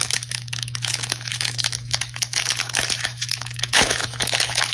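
Plastic foil wrapper of a Prestige football card pack crinkling and crackling as it is torn open and handled, with a louder crackle about four seconds in.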